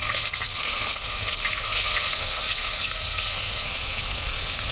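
Hot oil sizzling steadily in an aluminium kadai as chopped onion is tipped in on top of frying cumin, garlic and ginger.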